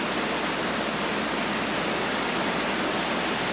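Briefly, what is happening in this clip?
Steady rain, a dense even hiss with no single drops standing out.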